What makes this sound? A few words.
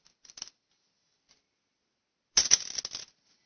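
aluminium foil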